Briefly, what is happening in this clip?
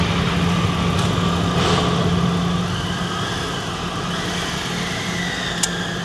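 Vehicle engines idling on a ferry's car deck.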